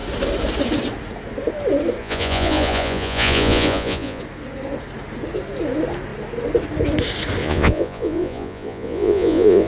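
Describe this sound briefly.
Several Birmingham Roller pigeons cooing, their coos overlapping almost without pause, with a few brief rustling sounds mixed in.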